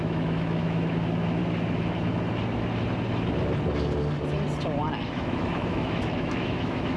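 Engine and road noise inside the cab of a Class A motorhome on a Freightliner chassis, cruising at about 45 mph: a loud, steady low drone whose pitch shifts about halfway through.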